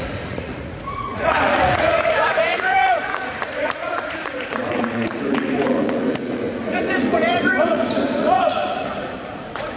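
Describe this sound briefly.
Gymnasium basketball game sounds: a crowd of spectators talking and shouting, sneakers squeaking on the hardwood floor, and a basketball bouncing, echoing in the hall.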